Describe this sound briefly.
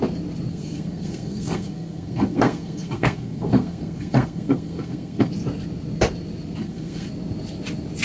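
Scattered light taps and clicks of things being handled in a kitchen.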